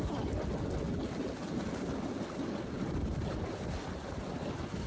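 Hot tub jets churning and splashing the water right beside the microphone, a steady rushing, with wind buffeting the microphone.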